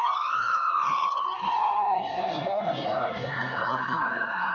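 A loud siren winds up for about half a second, then slowly winds down over the next four seconds. It sounds as the red flag goes up to halt the derby heat.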